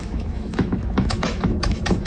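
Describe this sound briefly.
Kitten crunching dry kibble, a run of irregular crisp clicks.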